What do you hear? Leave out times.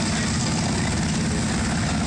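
Motorcycle engines running at low speed as bikes roll slowly past, a steady low rumble.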